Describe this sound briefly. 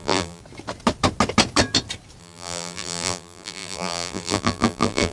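Metal parts clinking and rattling as a motorcycle rear wheel is refitted by hand: scattered sharp clicks and knocks.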